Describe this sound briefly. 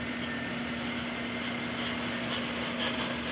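Diesel engine of a heavy dump truck running with a steady drone as the truck drives across a dirt site.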